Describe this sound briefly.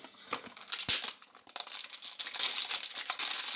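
Plastic packaging crinkling as it is handled.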